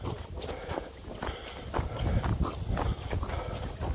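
Boots crunching and squeaking through deep snow in a steady walking rhythm, about two to three steps a second.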